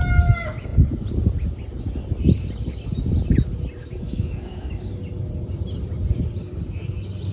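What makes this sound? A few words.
rooster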